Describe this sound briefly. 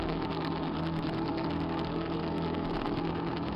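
Motorcycle engine running steadily at cruising speed, its note dipping and shifting pitch a few times as the throttle changes, over a constant rush of wind and road noise.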